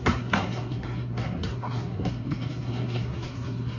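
A utensil stirring a thick mayonnaise and cream-of-chicken-soup mixture in a baking dish, clicking and scraping against the dish: two sharper clicks in the first half second, then lighter, irregular ticks. A faint steady low hum sits underneath.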